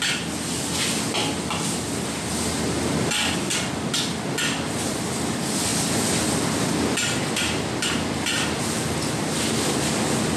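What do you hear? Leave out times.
A long metal spatula clanking and scraping against a steel wok as chopped squid is stir-fried. There are irregular sharp strikes, a dozen or so, over a steady hiss of frying and the gas wok burner.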